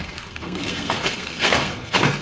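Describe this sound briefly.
Nuts in a plastic zip-top bag being banged to crack them: several sharp knocks at uneven intervals, with the bag rustling between them.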